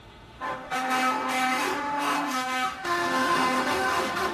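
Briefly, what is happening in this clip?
Many vehicle horns from a convoy of tractors and trucks sounding in long, overlapping blasts over a low engine rumble.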